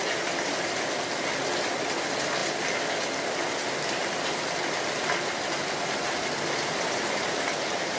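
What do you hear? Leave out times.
Steady sizzling of vegetables frying in hot oil in a pan, an even hiss with no breaks.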